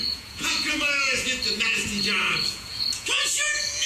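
Men's voices in stage dialogue, with a short, high, cricket-like chirp repeating every half second or so behind them.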